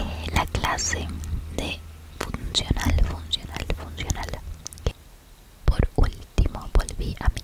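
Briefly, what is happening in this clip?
A woman whispering close to the microphone, with many short clicks all through.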